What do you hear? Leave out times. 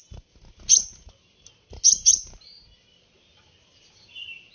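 Van Hasselt's sunbird chirping.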